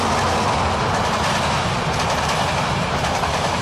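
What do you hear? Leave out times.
A class 223 Siemens Eurorunner diesel locomotive and its express coaches pass at speed. The engine hums low and the wheels clatter over the rail joints.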